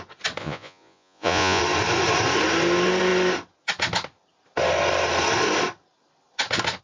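Cosicosy electric grinder running in short pulses, grinding soaked rice into flour. A run of about two seconds, rising in pitch as it speeds up, is followed by a run of about a second, with short knocks between them.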